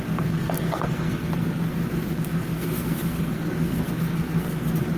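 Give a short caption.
Paper towel crinkling and rubbing as a gloved hand turns a loosened motorcycle oil filter off by hand, with a few short clicks, over a steady low hum.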